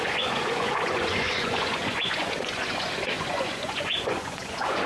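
Water trickling and splashing at a waterhole as African bull elephants crowd in to drink, with short sharp plinks about once a second.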